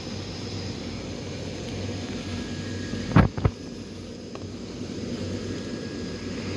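Steady low drone of the electric blower fans that keep the Halloween lawn inflatables inflated, with a quick double knock about halfway through.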